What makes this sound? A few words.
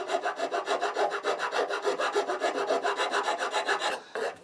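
rasp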